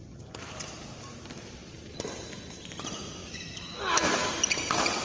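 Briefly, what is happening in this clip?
Badminton rally.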